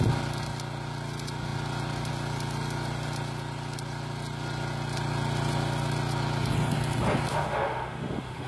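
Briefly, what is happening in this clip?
Kovo EW240G engine-driven welding generator's engine running steadily under load, with the crackling sizzle of a 7018 stick-electrode arc welding at 240 A DC.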